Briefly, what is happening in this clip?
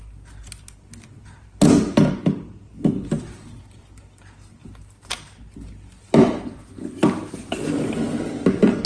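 Handling noise from hair clippers and their power cord: a string of sharp knocks and clicks of plastic on a tabletop.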